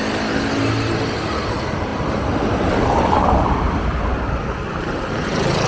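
Street traffic: a motor scooter's engine running as it passes, over a steady low rumble of vehicles, loudest about two and a half to three and a half seconds in.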